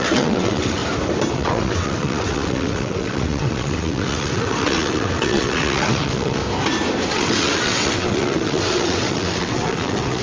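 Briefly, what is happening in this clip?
Freight train cars rolling past at close range: a steady rumble of steel wheels on rail, with irregular clicks over the rail joints.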